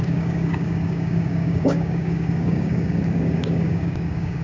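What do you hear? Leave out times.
An engine idling with a steady low hum, with a few faint clicks over it.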